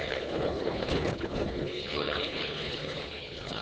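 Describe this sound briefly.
500cc single-cylinder speedway motorcycle engines running, their pitch rising and falling unevenly as they are revved.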